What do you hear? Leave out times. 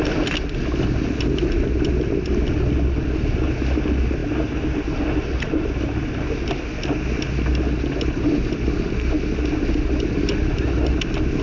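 Water rushing and spraying past the hull of a small sailboat sailing fast in a fresh breeze, mixed with wind noise. It is a steady rushing sound with scattered faint ticks.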